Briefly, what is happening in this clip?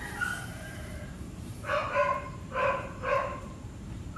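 A dog barking.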